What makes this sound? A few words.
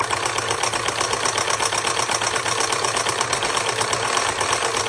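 hot air engine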